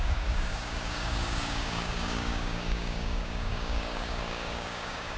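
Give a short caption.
Airbus A320-214 jet engines on final approach.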